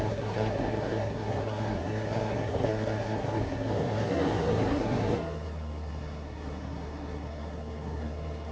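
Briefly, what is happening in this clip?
Single-engine piston light aircraft's engine and propeller droning steadily in the cockpit in cruise.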